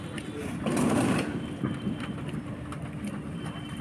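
Rifles of a parade squad brought down to the order in unison: one short, loud burst of hand slaps and rifle butts striking the ground about a second in, over a steady low hum.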